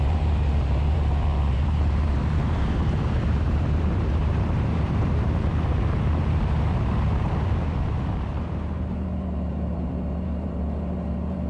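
Light aircraft's piston engine and propeller at full takeoff power, a steady deep drone with rushing air through the takeoff run and climb-out. About seven and a half seconds in it turns somewhat quieter and duller.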